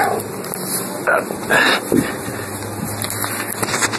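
A domestic cat meowing: one meow sliding down in pitch at the very start, followed by a few short, quieter sounds about one to two seconds in.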